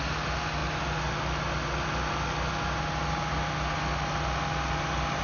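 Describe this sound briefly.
Two Ford three-cylinder diesel tractor engines running steadily under heavy load, one tractor pulling the other, which is bogged down and hitched with a loaded trolley, by a chain; a deep low throb throughout.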